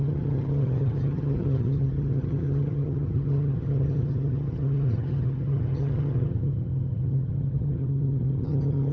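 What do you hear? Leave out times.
Honda Gold Wing motorcycle running at steady road speed: a steady low engine and road drone.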